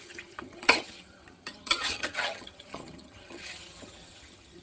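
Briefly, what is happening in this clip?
Metal spatula stirring vegetables in a metal wok, scraping and knocking against the pan several times at irregular moments.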